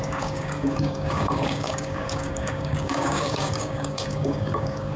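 Metal ladle stirring thick groundnut soup in a pot: the soup sloshes, with scattered clinks and scrapes of metal on the pot, over a faint steady hum.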